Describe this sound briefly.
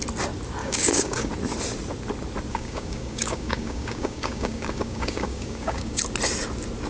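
A person chewing a mouthful of creamy truffle mafaldine pasta with the mouth closed: soft, wet chewing and small mouth clicks, with a few louder clicks.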